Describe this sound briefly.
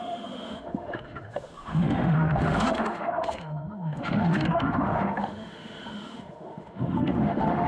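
Scuba diver breathing through a regulator underwater: a hiss on each inhale.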